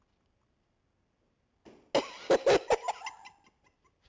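A person close to the microphone makes a quick run of four or five sharp vocal bursts, cough-like, starting about two seconds in and lasting about a second.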